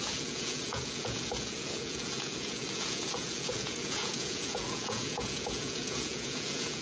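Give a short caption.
Metal spatula stirring leftover rice in an enamelled pan, with irregular scrapes and light knocks against the pan, over a steady frying sizzle.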